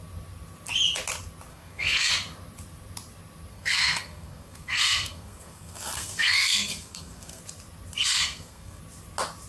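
Double-sided tape being peeled off its roll or backing strip: about six short rasping rips, each under half a second, coming roughly a second apart.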